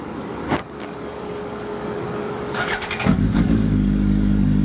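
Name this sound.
motorcycle engine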